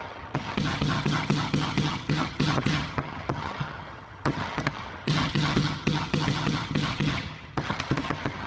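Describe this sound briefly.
Fireworks going off.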